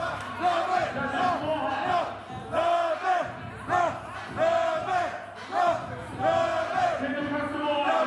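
Loud crowd of voices shouting and cheering, with a man calling out over a microphone.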